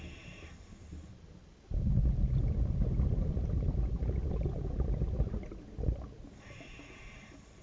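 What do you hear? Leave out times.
Scuba diver breathing through a regulator underwater.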